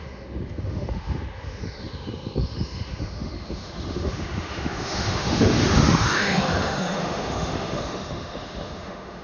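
Radio-controlled model jet on its landing pass. Its engine's high whine swells to a peak about six seconds in, then falls in pitch as the jet goes by and settles onto the runway.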